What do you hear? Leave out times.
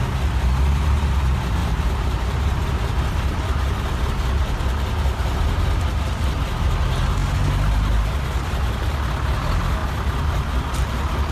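Large diesel truck engine idling: a low, continuous rumble that swells and eases.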